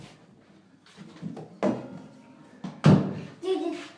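Two sharp knocks about a second apart, the second the louder, with low rustling between them; a short voice sound follows near the end.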